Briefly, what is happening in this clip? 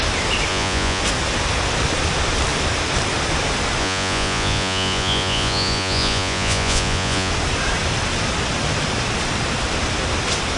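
Steady outdoor background noise.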